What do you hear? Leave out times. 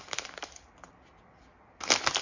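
Packaging being handled during an unboxing: plastic wrappers and plastic bags crinkling and rustling in irregular bursts with quiet gaps between.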